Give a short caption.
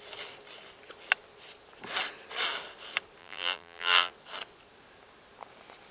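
Close-up handling noise of sleeves and gloved hands moving on a fishing rod: a series of short rustling scrapes.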